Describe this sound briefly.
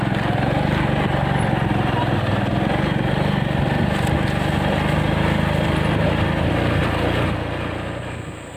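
Small motorcycle engine running at a steady speed while riding.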